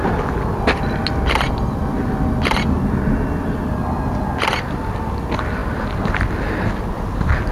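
Footsteps on a loose gravel and dirt road, a few irregular short crunches over a low rumble of wind and camera handling.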